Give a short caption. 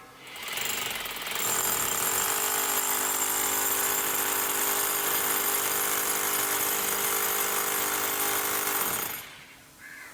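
Electric hammer drill boring into a wall, run in four bursts.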